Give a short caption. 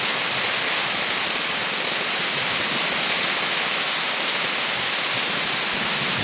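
Steady rain falling on trees, leaves and a wet paved yard: an even, unbroken hiss of rainfall.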